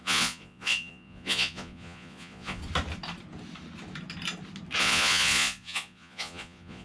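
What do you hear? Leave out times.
Hand tools and metal parts clinking, knocking and scraping in irregular bursts as a motorcycle exhaust is fitted to the engine, with two longer, louder noisy bursts later on and a steady low hum underneath.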